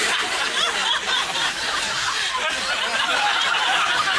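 Audience laughter, many voices overlapping, growing louder about three and a half seconds in.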